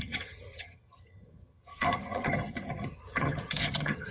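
Ratchet wrench clicking as it turns M8 bolts threaded through a rear brake disc, jacking the disc off the hub, starting suddenly about two seconds in.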